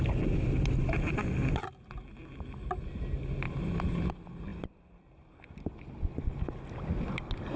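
Ocean water sloshing and lapping against a camera held at the surface, with a loud low wash that drops away sharply about two seconds in and again a little past four seconds, and scattered short splashy ticks.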